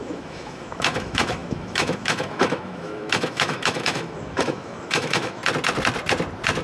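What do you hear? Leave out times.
Portable typewriter being typed on.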